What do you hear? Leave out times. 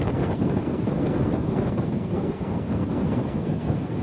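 Two passenger trains passing each other on adjacent tracks: a loud, continuous rumble of wheels on rails, heavily buffeted by wind on the microphone.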